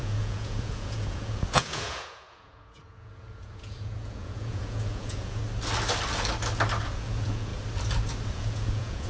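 A single revolver shot about one and a half seconds in, a sharp crack with a short echo, from a stainless Ruger GP100 fired in an indoor range. A few lighter clicks and knocks follow later, over a steady low hum.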